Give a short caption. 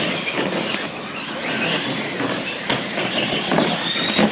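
Electric R/C monster trucks racing across a concrete floor: a high, steady motor whine over tyre noise, with repeated knocks as they run over the ramps and boards.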